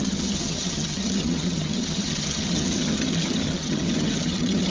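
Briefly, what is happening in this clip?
Wheeled push broadcast spreader being pushed across a field, its wheels, gears and spinning plate rattling as it throws out lime.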